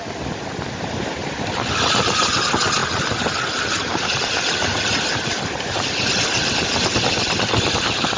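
Surf washing up the beach with wind buffeting the microphone, a steady rushing noise. A faint, steady high whine joins in about one and a half seconds in.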